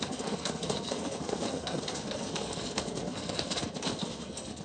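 Loaded supermarket shopping cart rolling along a store floor, rattling steadily with many small clicks.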